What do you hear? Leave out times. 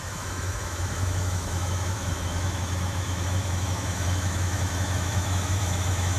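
1965 Pontiac GTO's 389 V8 with a Melling hydraulic 068-grind cam and a Holley 650 double-pumper carburettor, idling steadily.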